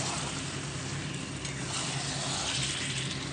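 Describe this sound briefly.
Chicken pieces and potatoes in masala sizzling in a pan on high heat while being stirred with a spatula; the hiss swells and eases with the stirring.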